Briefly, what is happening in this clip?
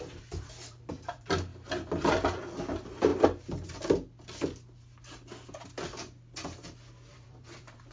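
Unpacking a 24-inch roll of photo paper: a cardboard box is lifted off and set aside, and the plastic-sleeved roll is handled and laid down on a wooden table, giving irregular rustling, scraping and knocking over a steady low hum.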